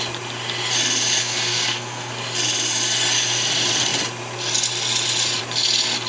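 Parting tool cutting into a walnut blank spinning on a wood lathe: a scraping hiss that comes and goes in several strokes over the steady hum of the running lathe.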